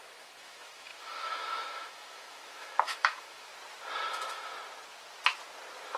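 Two soft nasal breaths close to the microphone, with a few sharp light clicks and taps in between as the paint-covered LP record is handled.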